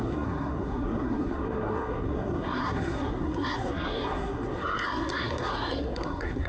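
Players and onlookers shouting short calls across a youth soccer field, thickest in the second half, over a steady outdoor background rumble.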